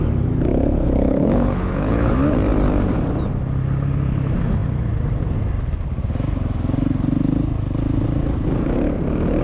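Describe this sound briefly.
Husqvarna 701 Enduro's single-cylinder engine running hard under a rider, its note rising and falling with the throttle and easing off briefly a few times.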